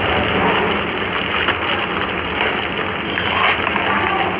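Spice paste of ground cashews, almonds and ginger frying gently in mustard oil in a kadai: a soft, steady sizzle and bubbling with a few small pops.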